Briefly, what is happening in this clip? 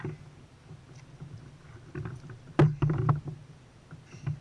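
Irregular hollow thumps and knocks on a kayak hull from a freshly landed blackfin tuna thrashing, coming in clusters with short pauses between.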